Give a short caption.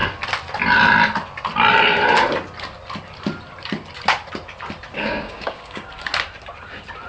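Sow grunting in a run of short calls as she eats feed from a concrete trough.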